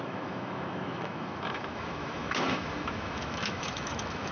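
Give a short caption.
Keys and the door handle of a car being worked.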